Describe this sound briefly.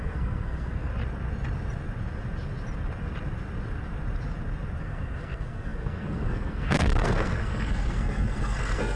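Steady low rumble of a vehicle driving on a snow-covered highway, engine and road noise heard from inside the cab.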